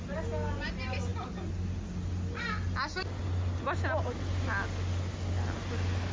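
Steady low drone of a lake passenger boat's engine, with people's voices speaking over it in short bursts.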